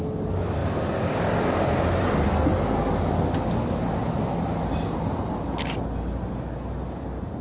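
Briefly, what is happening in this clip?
Outdoor street ambience with a passing car.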